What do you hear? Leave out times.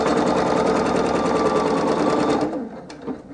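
Singer EM9305 embroidery machine stitching out a design. Scattered clicks come as it starts.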